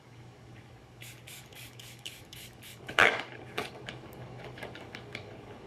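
Quick hissing spritzes of setting spray misted at the face, then a louder rustle about three seconds in as a folding hand fan is opened, followed by soft whooshes of the fan being waved.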